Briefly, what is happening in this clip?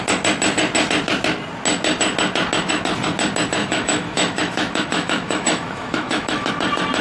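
Small hammer striking a thin silver strip on a steel bench block.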